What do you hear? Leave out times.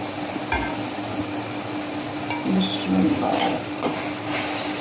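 Metal spoon stirring and scraping thick chicken karahi gravy in a metal karahi over a lit gas flame, clinking against the pan a few times, with a low sizzle underneath.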